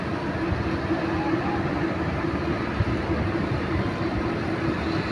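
Zipline trolley running along the cable: a steady rumbling whir with a constant hum.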